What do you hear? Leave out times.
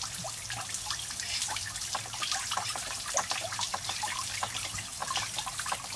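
Water pouring from a pipe onto a small wooden waterwheel, splashing and trickling. It starts faint and grows.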